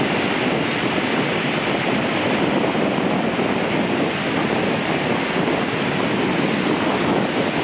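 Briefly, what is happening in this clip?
Surf breaking on the shore, mixed with wind on the microphone.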